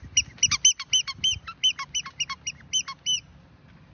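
Small pink rubber pig toy squeaking: about fifteen short, high squeaks in quick succession over some three seconds, each one rising then falling in pitch.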